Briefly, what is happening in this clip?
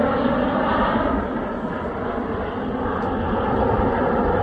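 Jet engines of a Boeing 737 airliner passing low overhead with its landing gear down.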